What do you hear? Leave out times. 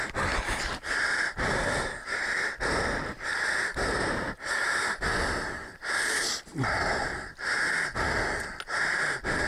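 BMW F650GS motorcycle engine revved hard again and again, the pitch climbing and falling with each blip of the throttle.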